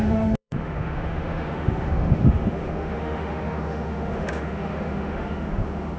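A rally car's engine at high revs as it pulls away, cut off abruptly under half a second in. Then a distant rally car's engine as a steady low drone while the car approaches along the stage.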